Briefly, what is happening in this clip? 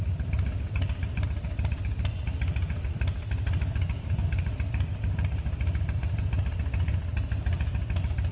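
Harley-Davidson Dyna Screaming Eagle Edition's air-cooled V-twin running through a Vance & Hines exhaust, with a Screaming Eagle air filter, carburettor and cam.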